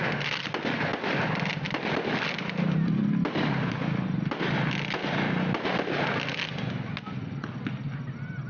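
Fireworks bursting overhead in a quick string of sharp bangs and crackles, thinning out near the end.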